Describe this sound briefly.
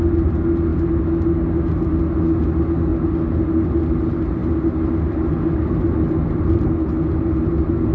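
Steady road, tyre and engine noise heard inside a car cruising on a highway at about 100 km/h, with a constant low hum under the rumble.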